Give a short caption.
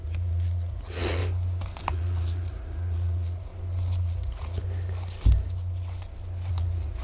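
Tarot cards being handled and looked through by hand.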